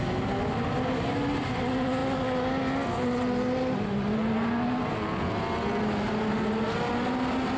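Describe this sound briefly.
Engines of several autocross touring cars revving hard at once, their pitches overlapping and repeatedly rising and dropping with throttle and gear changes as the pack races past.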